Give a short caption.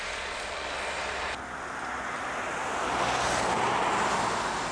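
Cars passing on a road, several swells of engine and tyre noise that rise and fade, over a steady low rumble.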